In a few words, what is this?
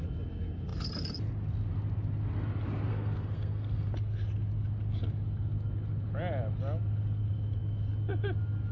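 engine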